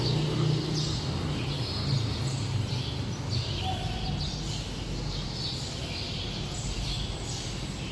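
Small birds chirping over and over, with a steady low hum underneath.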